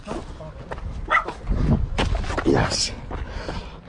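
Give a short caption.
Wind rumbling on the microphone, with scattered clicks and knocks. A small dog gives a few brief whines and yelps, mixed with short human exclamations.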